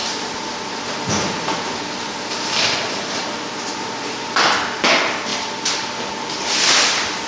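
Sheet-metal locker door knocking and then clanking twice, sharply, about four and a half seconds in, as someone climbs out of the locker, with a few lighter knocks and rustles around it. A steady hum runs underneath.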